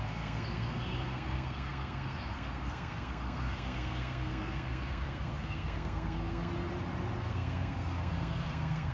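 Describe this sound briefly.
A huge murmurating flock of birds calling together in a dense, continuous chatter of many small chirps. A steady low engine hum runs underneath.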